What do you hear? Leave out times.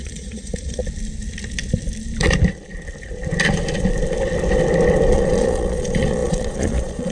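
Water sloshing and gurgling over a low rumble.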